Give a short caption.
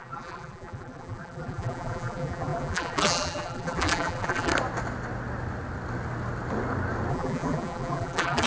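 Skateboard wheels rolling on concrete, broken by sharp clacks as the board is popped and lands on the metal flat bar and the ground.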